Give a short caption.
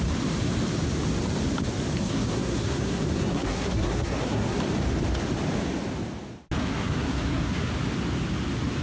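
Ocean surf washing up on a sandy beach, with wind buffeting the microphone.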